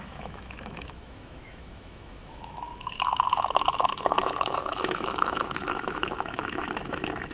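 Moroccan mint tea poured from a height out of a silver teapot's spout, the thin stream splashing into a glass. The pour stops about half a second in and starts again about two and a half seconds in, running on steadily as the next glass fills.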